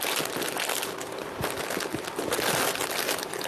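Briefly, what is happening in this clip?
Clear plastic jewellery packets crinkling and rustling as they are handled, in irregular crackles that come and go.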